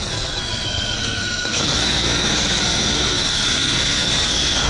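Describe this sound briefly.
Cordless drill boring through aluminium tubing with a twist bit.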